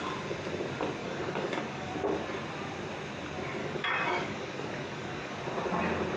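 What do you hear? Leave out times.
Long slotted metal spoon knocking and scraping against the rim and sides of an aluminium cooking pot as a whole cooked chicken is lifted out of thick masala gravy. There are a few scattered clinks.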